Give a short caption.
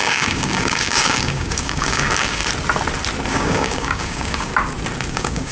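Hands crushing and crumbling blocks of gym chalk in a bowl of loose chalk powder.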